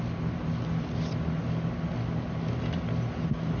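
Insects chirping steadily outdoors, short high chirps repeating about three times a second, over a low steady hum.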